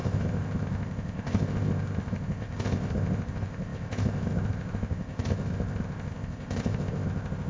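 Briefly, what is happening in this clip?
Riding lawn tractor's engine running steadily at idle.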